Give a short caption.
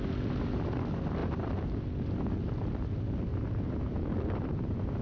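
UTV engine running at speed over a sandy dirt track, mixed with heavy wind rumble on the microphone.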